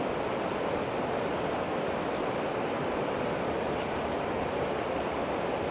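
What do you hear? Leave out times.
Flowing river water: the current running over a shallow, rocky bed makes a steady, even rush.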